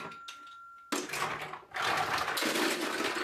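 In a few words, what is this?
objects clattering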